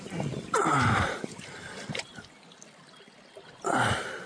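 River water sloshing and gurgling around a camera dipped at the surface, in two brief surges about three seconds apart, each sinking in pitch.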